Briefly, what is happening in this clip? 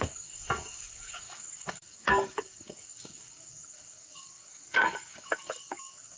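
Tool blows striking wood.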